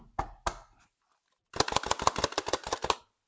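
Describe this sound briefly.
Handling noises from a small die-cast toy vehicle and its cardboard packaging: knocks, taps and scrapes come in short bursts with silent gaps between them.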